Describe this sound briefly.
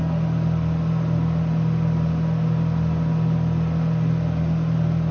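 Steady low mechanical hum with a slow, regular throb underneath, and a few faint clicks.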